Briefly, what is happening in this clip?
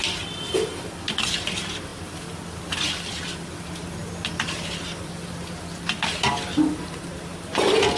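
Metal ladle scraping and clinking against a black iron kadai as it stirs and scoops bread cubes deep-frying in oil, over the sizzle of the oil.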